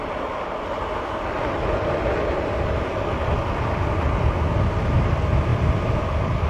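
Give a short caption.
Longboard wheels rolling fast on asphalt.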